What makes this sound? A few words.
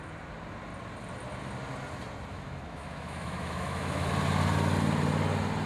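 car engine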